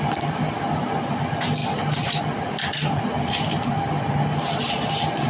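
A few short rustles and clicks from handling things on a kitchen counter, over a steady low hum.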